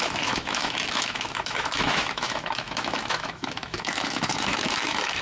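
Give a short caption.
Plastic packaging of a South Korean field ration crinkling as it is gripped, squeezed and folded by hand, with many sharp crackles.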